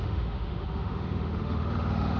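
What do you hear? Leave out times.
Vincent 1000cc V-twin motorcycle engine with an open straight-through exhaust, pulling hard on the road.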